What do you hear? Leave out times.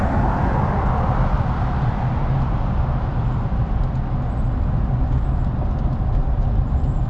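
Wind rush on the microphone of a GoPro riding along with a road bike, mixed with passing road traffic.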